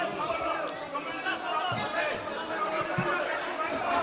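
Many people talking at once: a faint, overlapping chatter of voices among lawmakers on the chamber floor, with no single voice standing out.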